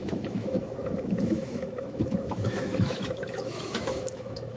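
Gentle water lapping and trickling against a sailboat's hull and the inflatable dinghy alongside, with a few light knocks and clicks and a faint steady hum underneath.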